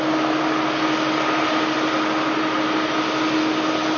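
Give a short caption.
1981 Cessna 172 Skyhawk's engine and propeller droning steadily in flight, a constant-pitch hum at high power during the go-around climb.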